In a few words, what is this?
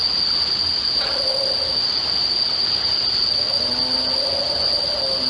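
animal call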